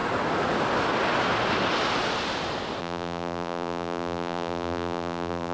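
Small ocean waves breaking and washing up a sandy beach. The surf swells to its loudest about two seconds in, then eases off.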